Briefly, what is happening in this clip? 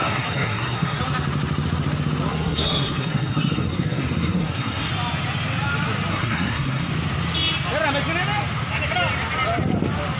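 A man speaking loudly into news microphones over a steady low rumble of motor vehicle engines from street traffic.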